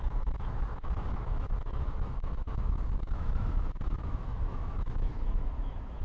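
Motorcycle riding along at steady road speed: a loud, steady low rumble of wind, engine and road noise on a helmet-mounted microphone, with faint scattered clicks.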